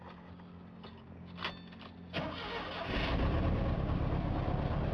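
Chevrolet S10 pickup engine cold-started with no gas pedal: after a click it turns over and catches about two and a half seconds in, then settles into a steady idle.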